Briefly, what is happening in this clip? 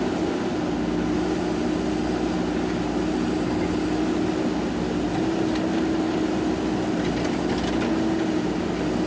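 JCB 3DX backhoe loader's diesel engine running steadily, one even hum that holds its pitch.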